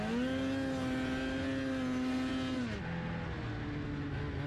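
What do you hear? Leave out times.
2003 Polaris RMK 700 snowmobile's two-stroke engine running under way, its pitch rising and falling with the throttle.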